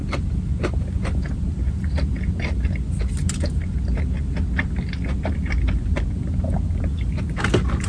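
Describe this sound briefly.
A person chewing fried mashed potato balls, faint irregular crunching and wet mouth clicks, with a little crunch from the fried outside. A low steady hum sits underneath.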